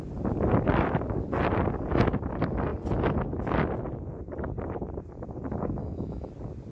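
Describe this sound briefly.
Wind buffeting a phone's microphone in irregular gusts, a loud rumbling that swells and drops throughout.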